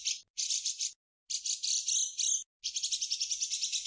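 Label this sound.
bulbul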